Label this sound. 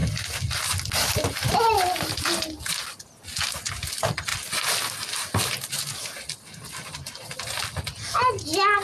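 toddler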